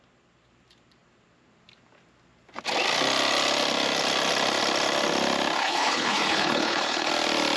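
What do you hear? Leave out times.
Jigsaw with a general-purpose blade cutting through the metal-skinned trailer door.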